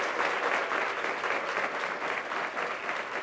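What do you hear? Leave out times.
Audience applauding.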